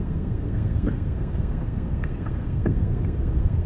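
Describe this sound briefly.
Steady low rumble of wind and water around a small plastic fishing kayak, with scattered small splashes and ticks as a hooked trout thrashes at the surface beside the hull.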